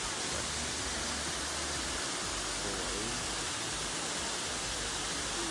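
Sai Yok Yai waterfall cascading over the rocks into the river: a steady, loud rush of falling water.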